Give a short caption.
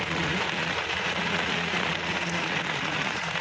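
Steady rain falling on a wet field, with a Sonalika DI-50 tractor's diesel engine running under load as it pulls a tillage implement.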